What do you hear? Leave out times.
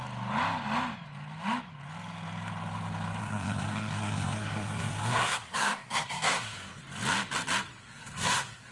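Monster truck engine revving hard, its pitch climbing and falling with the throttle.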